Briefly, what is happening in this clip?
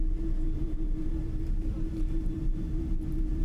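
Steady jet airliner cabin noise while taxiing.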